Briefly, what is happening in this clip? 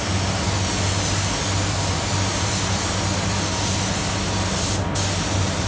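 Gravity-feed compressed-air spray gun spraying paint onto a car panel. A few short trigger bursts come first.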